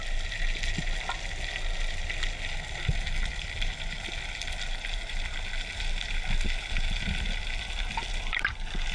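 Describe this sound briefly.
Underwater sound picked up by a camera in a waterproof housing during a dive.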